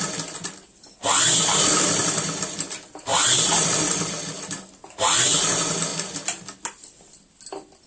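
Sewing machine stitching through layered fabric in five short runs of about two seconds each. Each run starts with a rising whine as the machine speeds up, then tails off and stops before the next.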